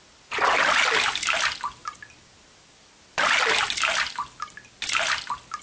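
Water splashing and running off in three bursts as mustard greens are washed by hand. Each burst starts suddenly and tails off in drips.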